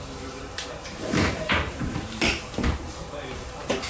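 Four sharp knocks between about one and three seconds in, over faint low voices in a small room.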